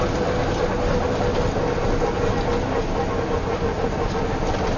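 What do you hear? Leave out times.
Mercedes-Benz O305 city bus diesel engine running under way.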